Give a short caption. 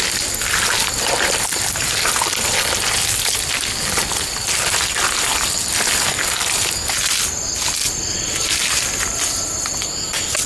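Insects chirring in a steady high-pitched drone.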